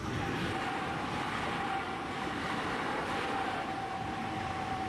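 Passenger train running through a level crossing: the loud, even rumble of wheels on rails, with a steady whine held throughout.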